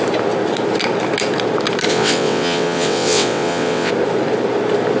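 Plastic Lego pieces clicking and knocking as the roof is fitted onto a Lego police helicopter: a scatter of short, sharp clicks in the first couple of seconds, then a few sparser ones over a faint steady background.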